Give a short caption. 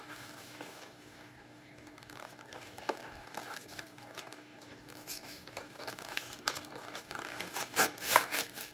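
Cardboard packaging insert crinkling and rustling as it is bent and pulled at by hand.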